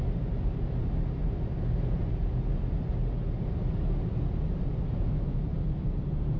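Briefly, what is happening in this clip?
Alfa Romeo Giulia Quadrifoglio with its 2.9-litre twin-turbo V6 running at steady Autobahn speed: loud, even engine, tyre and wind noise with no changes in pace.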